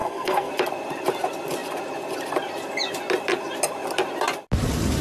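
Chef's knife slicing a bell pepper into strips on a wooden cutting board: sharp, irregular knocks of the blade striking the board, a few a second. Near the end the knocking stops abruptly and a steady hiss takes over.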